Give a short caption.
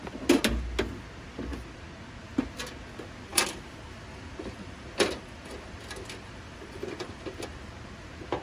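Sharp metal clanks, knocks and clicks as a Coleman two-burner propane camp stove is set down on a perforated metal table and opened up, its lid and parts handled.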